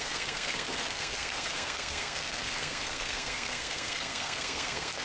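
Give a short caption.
Heavy monsoon rain together with rushing runoff and floodwater, a steady even hiss that holds without a break.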